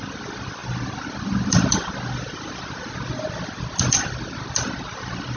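Computer mouse clicking: a quick pair of clicks about one and a half seconds in, another pair about three and a half seconds in, and a single click just after, over a faint low hum.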